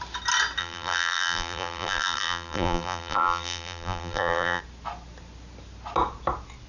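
A measuring cup knocking and scraping against a stainless steel stand-mixer bowl and a glass flour jar as flour is scooped and tipped in: a string of separate clinks, some ringing briefly.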